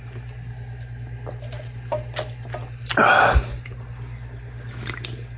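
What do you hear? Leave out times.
A man sipping from a beverage can, with faint mouth and handling clicks over a low steady hum. A short breathy rush of noise.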